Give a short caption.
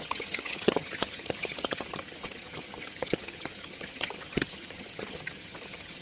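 Rain falling.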